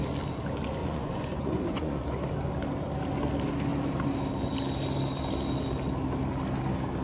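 Steady low outdoor background noise on open water with a faint constant hum, and a high chirping trill lasting about a second and a half, starting near the middle.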